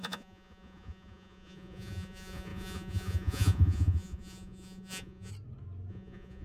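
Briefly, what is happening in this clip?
A quick run of light hammer taps on a brass cartridge-case inlay set in an axe's wooden wedge.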